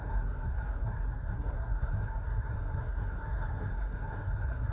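Motorcycle riding along at a steady speed: a steady engine drone mixed with rushing wind, heard from a camera mounted on the bike.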